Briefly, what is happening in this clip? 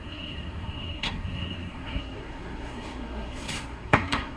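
Knocks and clicks from handling a washing machine's cabinet and feet.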